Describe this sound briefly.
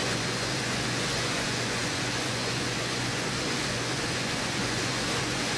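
Steady mechanical noise of background machinery running, a constant low hum under an even hiss.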